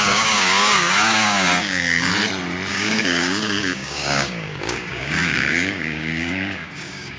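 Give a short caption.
Motocross dirt bike engines revving, the pitch rising and falling again and again as the bikes pull away.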